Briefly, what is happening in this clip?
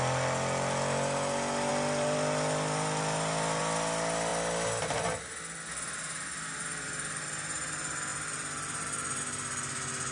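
Audi RS6 C8's twin-turbo 4.0 V8 through an Akrapovic titanium exhaust with sports cats, at full load on a chassis dyno, rising steadily in pitch during a dyno pull.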